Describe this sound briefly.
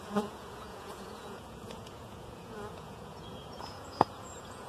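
Honeybees buzzing faintly around an opened nucleus colony.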